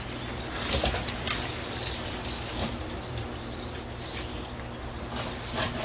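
Rustling and light knocks of frozen food packages being handled at a chest freezer: a sharp click just at the start, scattered rustles, and a cluster of rustling near the end, over a faint steady low hum.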